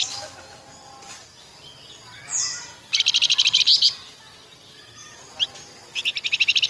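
Flamboyan songbird singing three rapid trills of repeated high notes, each lasting under a second and spaced about three seconds apart, with a short downward-sweeping note before the second trill.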